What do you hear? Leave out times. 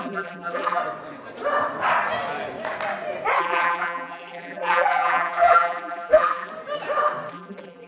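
Small dog barking excitedly in quick runs of short, high yaps, in bouts with brief pauses between them.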